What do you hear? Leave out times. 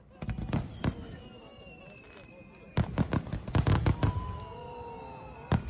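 Fireworks display: aerial shells going off in a rapid, near-continuous run of bangs.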